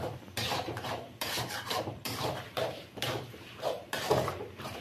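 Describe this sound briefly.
Metal spatula scraping and knocking against an aluminium kadai in repeated strokes, stirring onions and capsicum in sauce while a cornflour slurry is mixed in to thicken it.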